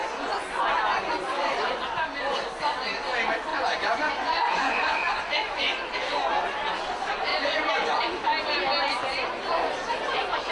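Indistinct chatter and calling of several voices around an Australian rules football ground, with no clear words, rising briefly about four and a half seconds in.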